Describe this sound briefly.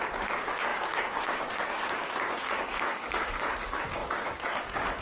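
A large audience applauding steadily, many hands clapping at once with individual sharp claps standing out.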